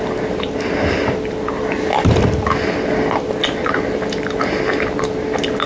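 A person quietly chewing a dark chocolate thin with crunchy freeze-dried strawberry pieces in it, with scattered small mouth clicks and one sharper crunch about two seconds in.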